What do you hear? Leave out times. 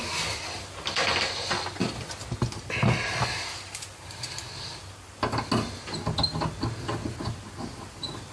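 Small clicks, taps and scraping of hands working a thin metal pin tool and wire terminal into a plastic wiring connector.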